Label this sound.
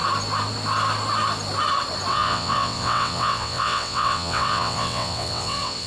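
duck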